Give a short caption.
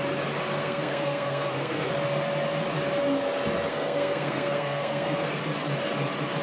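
Miele S7 upright vacuum cleaner running while being pushed over carpet.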